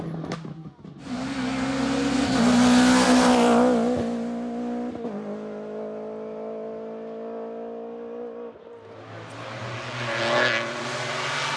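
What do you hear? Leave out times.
Rally car engines revving hard on a stage in repeated loud surges, with the pitch climbing and stepping between gears, and quieter lulls off the throttle in between.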